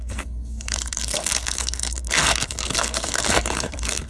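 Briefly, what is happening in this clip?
Wrapper of a baseball card pack being torn open and crinkled.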